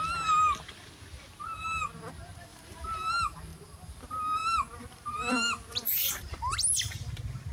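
Infant long-tailed macaque giving about five short, thin coo calls, one every second or so, then a sharp rising squeal about six and a half seconds in: the distress cooing of a baby separated from its mother.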